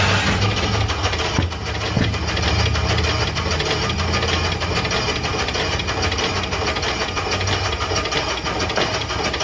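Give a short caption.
Small duplex steam pump running steadily on test, circulating water: a rapid, even clatter of its pistons and valve gear.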